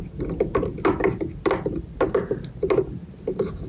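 A plastic toy seashell knocking and tapping against the inside of a plastic cup of water as it is swirled by finger, in irregular dull knocks several a second, to dissolve its colour-change coating.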